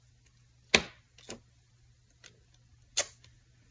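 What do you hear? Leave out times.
Scattered light clicks and taps of craft supplies being handled and set down on a work table, about eight in all.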